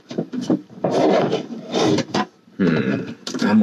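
A box being handled and moved aside, with rubbing, rustling and a few sharp clicks and knocks, mixed with short bits of mumbled speech.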